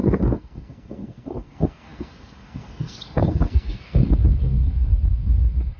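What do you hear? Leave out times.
Wind buffeting the microphone of a phone filming from a moving vehicle, over road noise.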